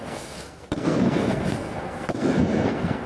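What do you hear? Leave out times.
Noisy Neighbours compound firework cake firing a rapid, continuous barrage: shot after shot of launch thumps and bursting stars with crackle, broken by a few brief lulls.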